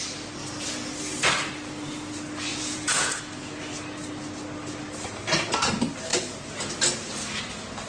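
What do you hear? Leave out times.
Wire fryer baskets clanking against each other and the steel deep fryer as they are handled.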